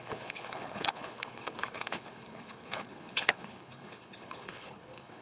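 Scattered light clicks and taps at an uneven pace, with a few sharper ones about a second in and again around three seconds in.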